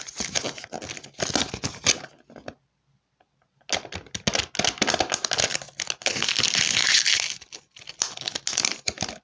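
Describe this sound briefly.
Hands working a Kinder Surprise toy capsule and its wrappings.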